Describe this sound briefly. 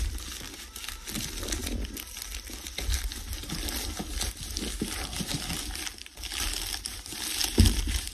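Plastic Priority Mail shipping bag crinkling and rustling steadily as it is handled and worked open, with a few dull bumps.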